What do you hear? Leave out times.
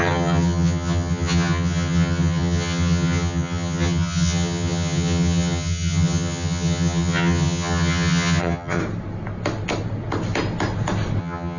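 Kitchen knife work on a plastic cutting board over a steady low hum: scattered clicks and knocks as shellfish are handled and a knife cuts through crab.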